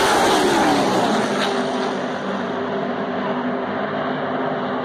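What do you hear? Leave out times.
A pack of NASCAR Cup stock cars with V8 engines passing at racing speed.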